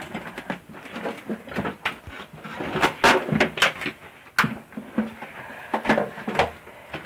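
Footsteps of people walking through the basement: irregular scuffs and knocks, loudest about two and a half to three and a half seconds in.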